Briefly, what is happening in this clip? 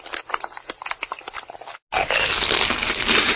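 Close-miked crunching and chewing of crumb-coated corn dogs, with bites and chews in irregular bursts.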